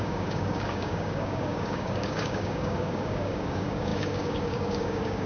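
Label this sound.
river water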